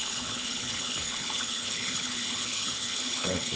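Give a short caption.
Kitchen faucet running steadily into a bowl in a stainless steel sink, with water splashing as gloved hands swish and squeeze fish fillets to rinse the blood out.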